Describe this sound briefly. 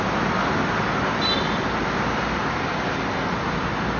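Steady road traffic: cars passing around a city roundabout.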